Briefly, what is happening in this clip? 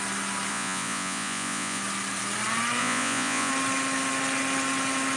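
NutriBullet blender motor grinding dry bulgur wheat to a finer meal.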